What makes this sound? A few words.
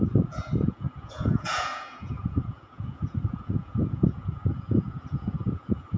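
hand movements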